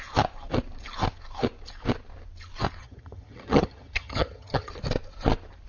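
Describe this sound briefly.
Hard clear ice cubes bitten and chewed close to a clip-on microphone.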